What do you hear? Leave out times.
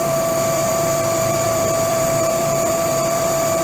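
CNC-converted South Bend lathe turning a steel ball crank handle under flood coolant: a steady, high-pitched whine from the machine over a constant hiss of coolant splashing on the work.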